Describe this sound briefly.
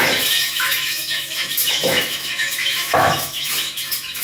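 Water running and splashing steadily, with several knocks and clinks of pots and utensils.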